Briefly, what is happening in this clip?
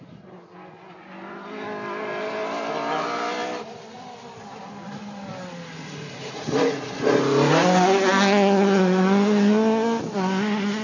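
A rally car's engine approaching at speed, getting louder, its revs rising and dropping again and again through gear changes and throttle lifts, with a few sharp cracks along the way.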